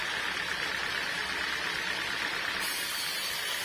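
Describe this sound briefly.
Band sawmill running, its blade cutting lengthwise through a teak log: a steady, even saw-and-motor noise.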